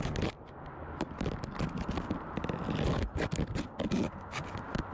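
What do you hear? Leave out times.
Handling noise.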